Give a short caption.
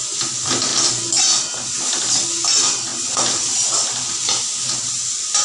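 Slotted steel spoon stirring and scraping raw mango pieces around a steel kadhai as they fry in mustard oil with spices, with a steady sizzle.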